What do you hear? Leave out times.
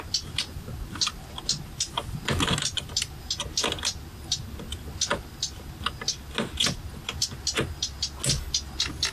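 Plastic wiring connector and loose wires being handled and pushed into place: irregular light plastic clicks and rattles.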